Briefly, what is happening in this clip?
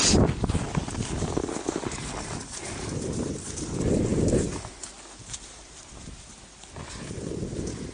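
Footsteps crunching in packed snow as a person walks along a snowmobile track, with clothing rustling.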